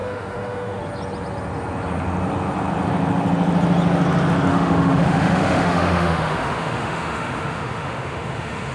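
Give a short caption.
ASC T-128 outdoor warning siren winding down.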